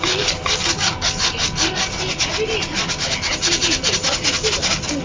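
Origami flapping bird's paper wings rustling as its tail is tugged back and forth, a rapid rhythmic crinkling several strokes a second that weakens near the end.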